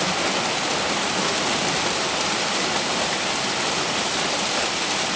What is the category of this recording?
Soundscapes > Nature